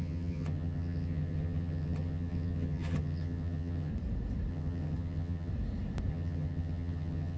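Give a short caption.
Steady low rumble of airflow and engines inside the cabin of an Airbus A320neo descending on approach with its flaps extended.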